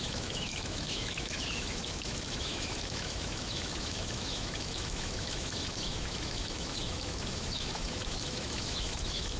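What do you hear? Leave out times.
Steady running water of a backyard pond, trickling and pouring, with faint scattered small ticks over it.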